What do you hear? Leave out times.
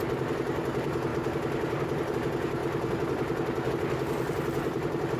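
Engine running steadily with a fast, even pulse.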